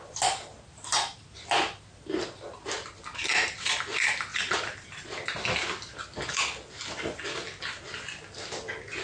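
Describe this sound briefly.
A dog crunching and chewing pieces of raw carrot.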